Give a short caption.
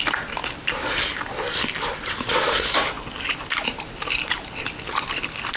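Close-miked chewing and biting of steamed sea snail meat: an irregular run of short, clicky mouth sounds.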